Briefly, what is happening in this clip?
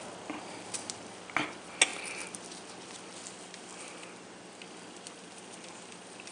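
Soft crackling and clicking of hands working a crumbly bath bomb mixture into small plastic mould halves and scraping it with a plastic stick.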